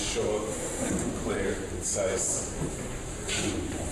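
Indistinct low speech from a man, with a few soft handling noises such as rustles or light knocks.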